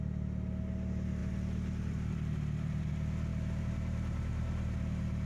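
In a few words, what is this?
car engine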